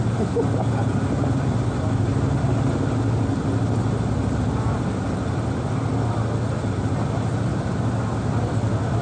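A steady low engine hum, like a vehicle idling, with faint voices in the background.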